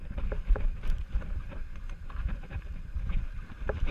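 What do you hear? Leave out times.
Mountain bike riding fast down a dirt forest trail, heard through the camera's microphone: a steady low rumble of wind on the mic and tyres on dirt, with frequent clicks and knocks as the bike jolts over roots and rocks.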